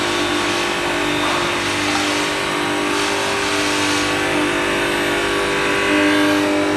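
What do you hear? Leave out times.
Glass washing machine running with a steady mechanical hum and a few steady tones, as a glass pane passes through on its roller conveyor.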